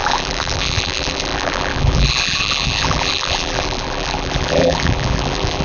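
Water splashing and sloshing as a hooked carp fights at the surface near the bank, loudest for about a second starting two seconds in.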